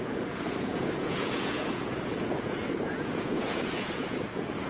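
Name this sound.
boat wake water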